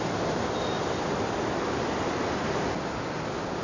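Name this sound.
stream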